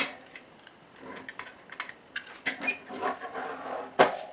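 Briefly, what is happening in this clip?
Irregular clicks, rattles and knocks of an IMAC Cova 42 bird cage's wire panels and clear plastic parts being handled and fitted together during assembly, with a few sharper knocks among them.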